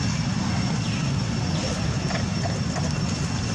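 Steady low rumble of outdoor background noise with a faint continuous high tone over it and a few faint short chirps.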